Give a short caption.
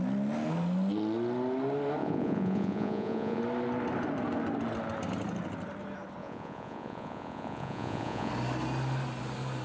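Several cars pulling away in turn.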